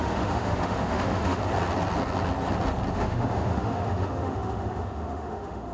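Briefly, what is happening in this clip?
Hankai Tramway type 351 tram running, heard from on board: the whine of its nose-suspended traction motors and gears over wheel and rail noise.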